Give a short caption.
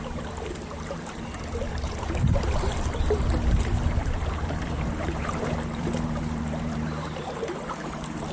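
Swollen river in spate flowing and gurgling around a wading angler, the current running high and fast after heavy rain.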